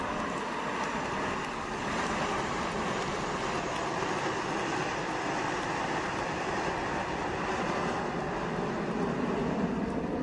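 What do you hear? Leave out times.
Jet noise from a formation of Aermacchi MB-339 trainers with single turbojet engines flying past.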